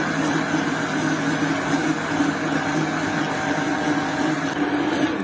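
Countertop blender motor running steadily at speed as oil is streamed in through the lid opening, then switched off about five seconds in, its pitch falling as it winds down.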